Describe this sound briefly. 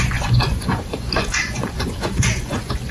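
Close-miked wet eating sounds: fingers squishing and tearing food in a plate of thick soup, with chewing, as many short irregular wet clicks and a few soft low thumps.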